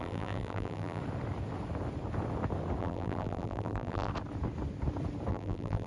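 Wind buffeting the microphone over the steady running of a small boat's motor as it cruises across choppy water, with a sharper knock or slap about four seconds in.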